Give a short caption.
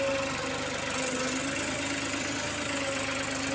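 Diesel tractor engine running steadily while pulling a cultivator through a cotton field, loud and close as heard from the driver's seat.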